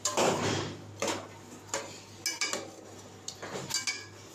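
Steel fork stirring thick gravy in an aluminium pot, clinking and scraping against the pot's sides about half a dozen times. The longest and loudest scrape comes just under a second in.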